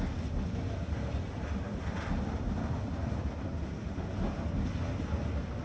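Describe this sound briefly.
Electric passenger train rolling into a station platform on the next track, a steady low rumble with scattered rail clicks.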